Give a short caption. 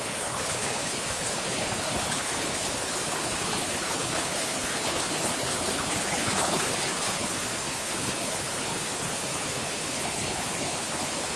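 Steady loud rush of flowing water, like a fast mountain stream or river, unchanging throughout.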